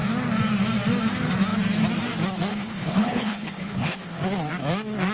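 Several 85cc two-stroke motocross bikes racing, their engines revving up and down in overlapping rising and falling whines.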